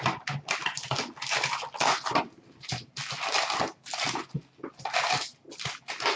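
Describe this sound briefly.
A box of Upper Deck hockey card packs being opened and the wrapped packs handled.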